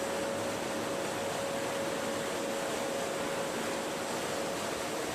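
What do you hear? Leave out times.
Loud, steady noise of engines and rushing air inside a military transport aircraft's cabin in flight.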